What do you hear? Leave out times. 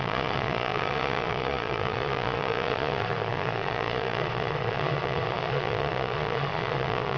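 Heavy diesel engines of a CAT 657E twin-engine wheel tractor-scraper running steadily as it drives away across a dirt hillside cut.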